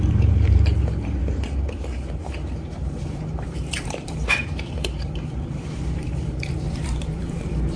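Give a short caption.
Close-miked chewing of hard-boiled chicken eggs.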